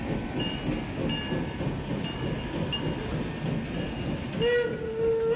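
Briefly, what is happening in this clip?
Small steam locomotive running.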